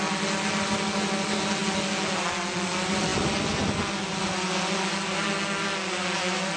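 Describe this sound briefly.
Small multirotor drone's electric motors and propellers buzzing steadily.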